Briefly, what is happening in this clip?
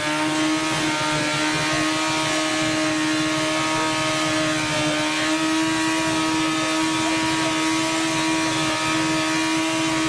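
Yamaha R1 inline-four motorcycle engine running flat out at a steady high pitch while it is run to destruction.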